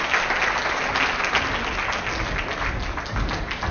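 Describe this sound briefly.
Audience applauding.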